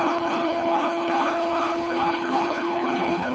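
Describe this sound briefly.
A car doing a burnout: its engine held at high, steady revs over the hiss of spinning tyres.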